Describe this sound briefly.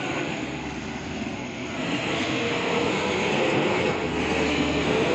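A log-laden BharatBenz 1214 truck's diesel engine labouring on a rough dirt track, a steady drone with a wavering whine that grows slightly louder as the truck comes closer.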